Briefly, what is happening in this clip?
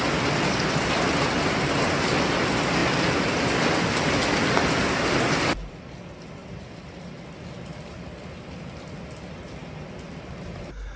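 Steady heavy rain falling, an even hiss of drops on wet ground.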